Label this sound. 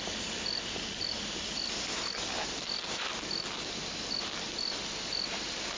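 cricket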